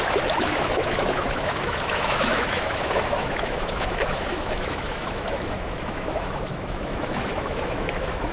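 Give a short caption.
Waves washing and lapping.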